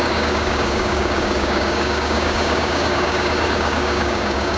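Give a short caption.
Detroit Diesel 12V92TA twin-turbo V12 diesel cold-starting with no glow plugs or cold-start aid.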